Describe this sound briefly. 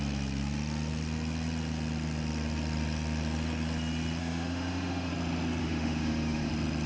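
1988 John Deere 322 garden tractor's Yanmar three-cylinder 18 hp gasoline engine running steadily at raised throttle while the tractor is driven.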